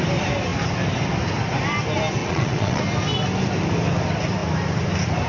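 Outdoor market ambience: people's voices talking and motorbike traffic running, a steady mix with no single standout event.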